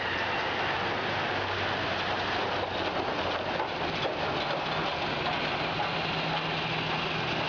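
Heavy military vehicles on the move, engines running loudly and steadily over a dense rumbling noise, with the engine note shifting a little partway through.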